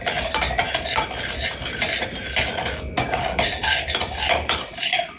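A spoon stirring a sauce of sugar, dark soy sauce, soy sauce and oyster sauce in a bowl, with many small irregular clinks and scrapes against the bowl, to dissolve the sugar. The stirring stops about four and a half seconds in.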